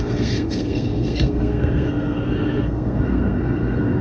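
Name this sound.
handling noise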